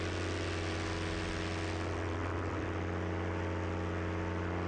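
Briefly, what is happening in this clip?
Miniplane paramotor's Top 80 single-cylinder two-stroke engine and propeller running steadily in flight.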